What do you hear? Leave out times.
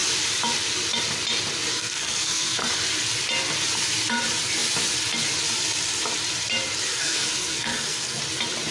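Chicken pieces with tomato and green chilli sizzling in oil in a pot, while a wooden spatula stirs and now and then knocks against the pot with sharp clicks.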